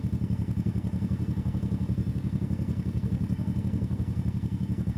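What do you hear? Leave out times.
Motorcycle engine running.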